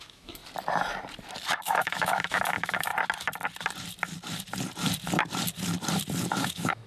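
Stone roller of a sil-batta crushing and grinding green and dried chillies on a flat stone slab: a quick run of rough scraping strokes, stone on stone. It stops about six and a half seconds in.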